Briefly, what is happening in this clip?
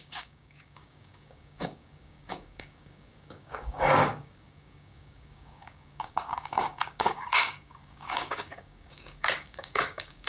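Slime being stretched, pulled apart and scooped out by hand, crackling and snapping stickily in short bursts with pauses between.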